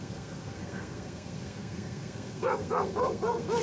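A dog barking in a quick run of about six short barks, roughly four a second, starting a little past halfway.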